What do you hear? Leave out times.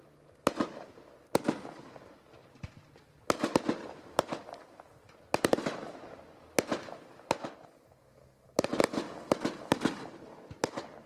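Aerial fireworks going off one after another.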